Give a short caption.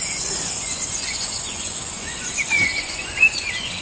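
Outdoor ambience of many small birds chirping and insects, with a high hiss that drops out and returns a few times and scattered sharp clicks.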